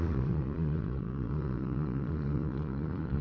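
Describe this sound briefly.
Road vehicle engine running on the move.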